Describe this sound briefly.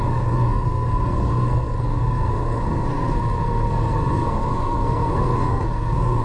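Motorcycle engine running at an even, steady pace, heard from the rider's seat on a rough dirt road: a low drone and a steady whine that wavers slightly in pitch, over constant road noise.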